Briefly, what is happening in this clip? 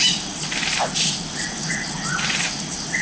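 Wild forest birds calling around a drinking pool: scattered chirps and short whistles.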